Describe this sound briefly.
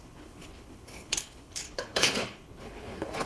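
Plastic model-kit parts and their plastic bags being handled off to the side.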